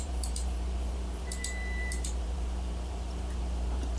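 Steady low electrical hum on the recording with a few faint clicks in small pairs during the first half, typical of a computer mouse being clicked. A short, faint high tone sounds about halfway through.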